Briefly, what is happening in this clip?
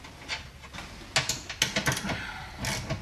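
A few metal clicks and clinks as a washer and nut are fitted on a rear camber-arm bolt.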